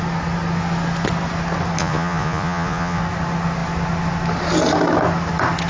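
A cat pawing at a plastic food bowl on a wooden floor: a few light clicks, then a brief scraping rustle followed by two sharp clicks near the end, over a steady low hum.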